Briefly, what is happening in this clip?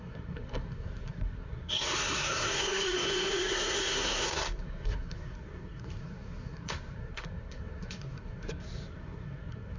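Cordless drill-driver driving screws into a compressor's casing.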